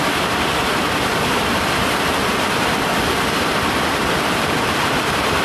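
Waterfall: water falling in a steady, even rush, heaviest in the low and middle range, with no let-up.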